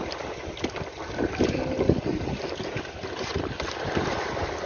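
Wind buffeting the microphone in uneven gusts, with water sloshing against a small boat's hull on choppy sea.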